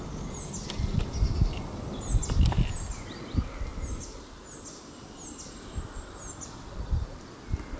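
A small bird repeating short, high chirps about once a second outdoors. Low rumbling thumps sit under it, loudest about two and a half seconds in.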